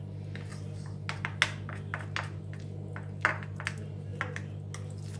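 Metal spoon stirring thin flour batter in a plastic bowl, with irregular clicks and taps of the spoon against the bowl, the loudest about one and a half and three and a half seconds in. A steady low hum runs underneath.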